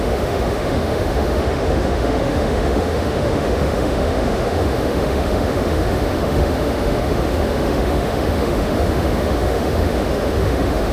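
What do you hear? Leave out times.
Small river's current rushing steadily, a constant even noise without breaks.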